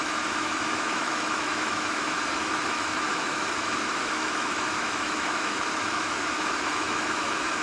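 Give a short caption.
Food processor motor running steadily with a constant whine while it whips eggs and a slow drizzle of oil into mayonnaise.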